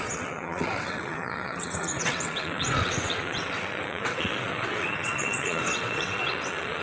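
Small birds chirping with many short high calls over a steady outdoor background hiss, and a quick run of about eight identical short notes about four and a half seconds in.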